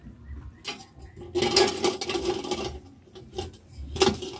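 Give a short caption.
Metal ladle scraping and clinking as burning embers are tipped onto a thin sheet-metal lid. The coals rattle across the metal.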